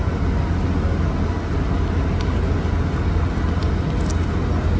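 Steady low hum and hiss of background room noise, with a few faint clicks in the middle.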